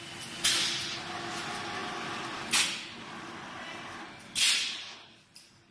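Automatic bread and cake filling injector machine running with a steady hum, giving three sharp clacks about two seconds apart, each followed by a short rush of noise; the last clack is the loudest, and the sound dies away near the end.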